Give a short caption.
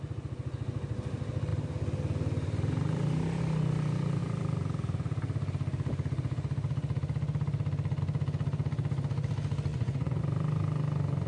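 Motorcycle engine running steadily at low road speed, heard from the rider's own bike, with a loud low hum that eases off briefly a couple of times.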